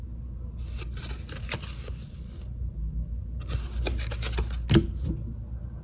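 Glossy football trading cards being handled: two stretches of rustling and sliding card stock with small ticks, the second ending in a sharp tap about five seconds in as a card is set down on the pile. A steady low hum runs underneath.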